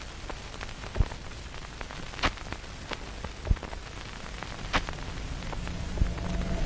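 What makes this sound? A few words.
clicks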